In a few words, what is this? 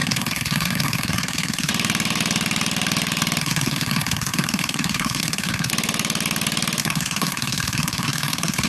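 tractor engine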